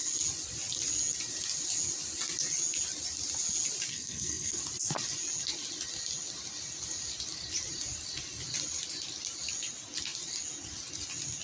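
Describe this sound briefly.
Rainwater dripping and trickling from wet trees after a heavy shower: many small scattered drips over a steady high whine.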